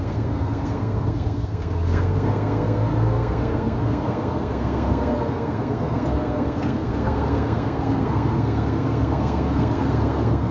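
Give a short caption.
Dodge M37 truck's flathead inline-six engine running as the truck crawls along, its note rising and falling with the throttle.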